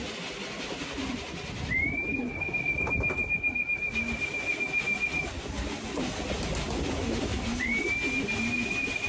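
Racing pigeons cooing over and over, while two long steady whistles, each sliding up into a held note for about three and a half seconds, sound about one and a half seconds in and again near the end: a fancier's call whistle to bring the young birds down into the loft.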